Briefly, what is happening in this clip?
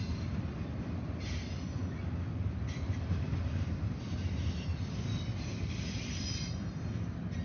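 Norfolk Southern intermodal freight cars, trailers on flatcars and double-stack container cars, rolling past with a steady low rumble of wheels on rail.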